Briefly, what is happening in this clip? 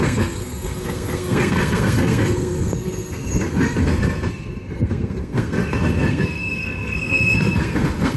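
Freight train cars rolling past, wheels clicking and clattering over the rails, with intermittent high-pitched wheel squeals.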